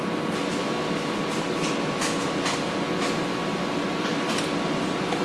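Steady room hum with a faint constant tone under it, and scattered faint light clicks as wires and a plug-in terminal block connector are handled on a circuit board.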